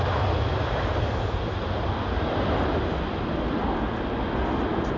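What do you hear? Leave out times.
Boeing 747-400's four jet engines at takeoff power on the takeoff roll.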